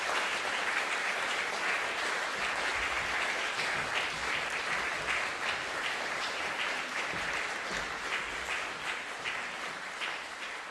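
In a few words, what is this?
audience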